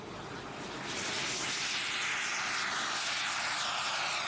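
Radio-controlled model aircraft engine running at full power as the model flies low past. It grows loud about half a second in, and its pitch falls as it goes by.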